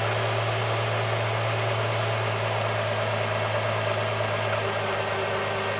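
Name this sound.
car engine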